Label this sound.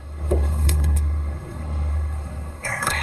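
rooster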